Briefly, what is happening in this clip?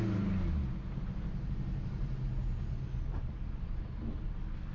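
Toyota Hilux Vigo pickup's engine heard from inside the cabin, running steadily at low speed.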